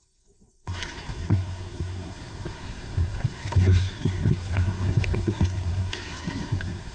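Choppy lake water slapping and splashing against the inflatable pontoon boat's tubes, with a steady low rumble of wind on the microphone, starting about half a second in. Sharp slaps come every second or so, the loudest at about one and a half and three and a half seconds in.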